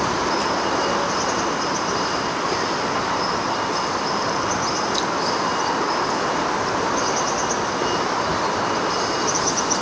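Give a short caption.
Steady outdoor background noise with faint insect chirping: short high trills that come and go, over a faint steady high tone.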